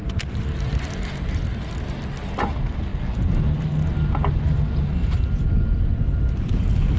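Steady low rumble of wind buffeting the microphone, with a few sharp clicks scattered through it.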